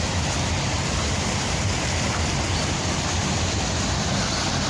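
Steady rushing of water pouring through a small concrete weir, with wind rumbling on the microphone. The water grows louder near the end.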